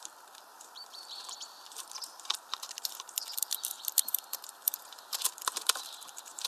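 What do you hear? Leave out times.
Blue tits and great tits pecking and scrabbling at a plastic feeder tub.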